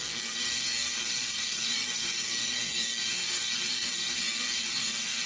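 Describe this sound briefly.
Electric arc welder buzzing steadily as a bead is run along a crack in a cast aluminum Kohler Courage engine crankcase.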